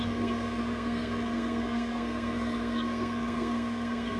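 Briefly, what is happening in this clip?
Egg incubator running with a steady electrical hum. Faint, short high peeps of quail chicks come now and then.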